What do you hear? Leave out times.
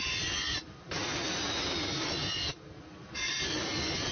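A bench grinding wheel grinding a steel meat-cleaver blank to its final shape: a loud, harsh grinding screech with steady high whining tones.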